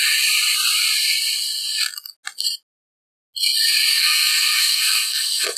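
A knife blade pushed slowly down through crunchy kinetic sand, a dry, grainy crunch, twice over. Each cut ends in a few sharp clicks as the blade meets the wooden board.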